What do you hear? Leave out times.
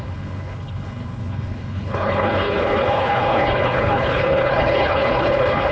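Norfolk Southern freight locomotive's air horn sounding two long chord blasts.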